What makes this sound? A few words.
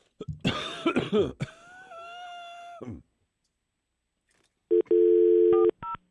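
telephone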